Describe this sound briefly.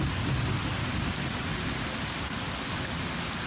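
Heavy rain pouring onto a street and pavement, a steady even hiss.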